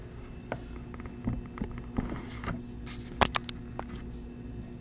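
Handling noise from a camera being picked up, moved and set down: scattered taps and rubbing, with a quick cluster of sharp clicks about three and a half seconds in, over a steady low hum.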